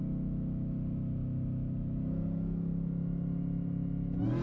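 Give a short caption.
Whipple-supercharged 1,100 hp Ford F-150 heard from inside the cab: running at a steady cruise.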